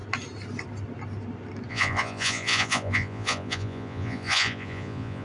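Small hard plastic clicks and taps from a My Little Pony playhouse's toy vanity as it is handled and its tiny plastic drawer is pulled open, with a dense run of clicks in the middle and one louder short scrape near the end.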